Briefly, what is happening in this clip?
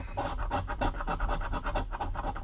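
A coin scraping the coating off a scratch-off lottery ticket in rapid, repeated strokes as the winning numbers are uncovered.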